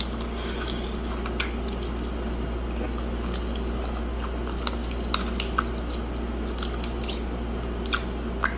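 Close-up eating sounds: a person chewing a mouthful of spaghetti, with wet mouth noises and scattered sharp clicks as the fork knocks against the plastic bowl, over a steady low hum.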